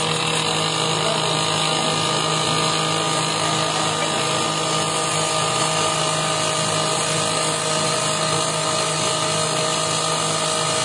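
An angle grinder's abrasive disc cuts through the steel of a crashed train coach. It runs with a steady whine at constant speed, then winds down near the end.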